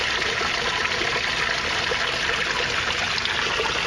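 Water steadily trickling and splashing as it flows into an aquaponics tank.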